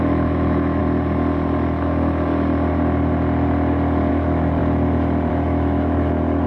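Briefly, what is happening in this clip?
Suzuki 2.5 hp single-cylinder four-stroke outboard motor running at a steady cruising speed, pushing a small rowboat along with water rushing in its wake.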